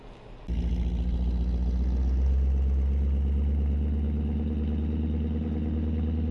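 Chevy 350 V8 of a 1929 Ford Model A pickup street rod running steadily as the truck pulls away. The sound cuts in suddenly about half a second in.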